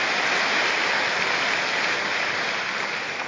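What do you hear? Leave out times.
Crowd applauding a won point.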